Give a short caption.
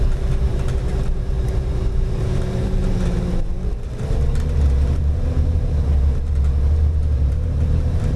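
New Flyer D40-LF diesel city bus heard from inside the passenger cabin: a steady low engine and drivetrain rumble with a whine. The whine sags slowly.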